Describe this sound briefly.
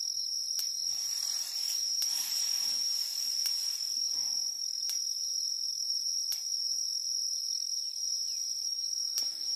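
Insects trilling steadily at one unbroken high pitch.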